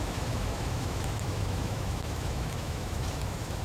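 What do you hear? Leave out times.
Small wood-burning camp stove fire crackling under a pan of stew: a steady hiss with scattered sharp pops.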